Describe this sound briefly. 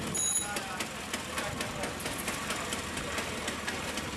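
A vehicle engine idling steadily under the voices of a crowd talking.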